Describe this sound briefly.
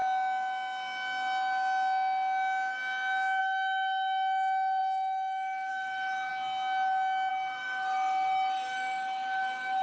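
Federal Signal 2001-130 rotating electromechanical warning siren sounding a steady alert tone, its loudness swelling and fading as the horn turns.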